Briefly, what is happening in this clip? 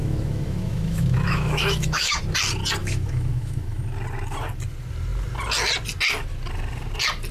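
Puppies play-fighting, giving short growls and yips about half a dozen times.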